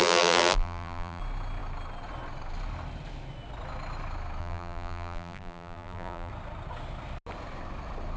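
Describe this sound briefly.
Starchl U-1200 drum wood chipper running under load, chipping logs with a loud, steady rushing noise and a steady hum.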